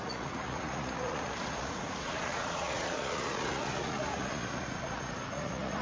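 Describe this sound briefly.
Steady city street ambience.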